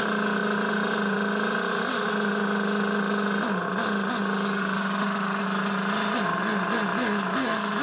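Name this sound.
RC car engine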